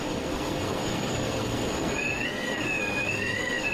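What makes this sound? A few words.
jet bridge alarm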